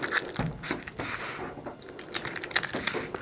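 A sheet of cut adhesive vinyl on its paper backing, crinkling and rustling irregularly as it is handled and peeled.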